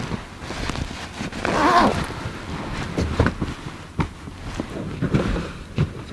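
Blankets and bedding rustling as they are shifted around, with a few soft knocks and a brief sliding, zip-like sound about two seconds in.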